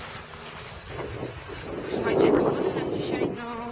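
Wind buffeting the microphone, swelling to its loudest about two seconds in, with a short pitched voice sound near the end.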